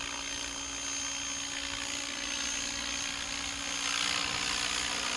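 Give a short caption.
Radio-controlled model helicopter flying, its rotor and motor running with a steady high whine.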